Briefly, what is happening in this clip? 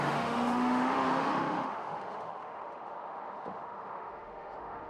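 The twin-turbo 4.0-litre V8 of an Aston Martin DBX 707 SUV driving past several times, its engine note and tyre noise swelling and fading with each pass.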